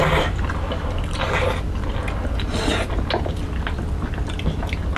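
Jjajangmyeon noodles in black-bean sauce being slurped and chewed: three short slurps about a second and a half apart, with small clicks between them.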